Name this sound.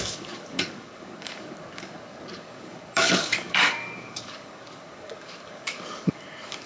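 ladle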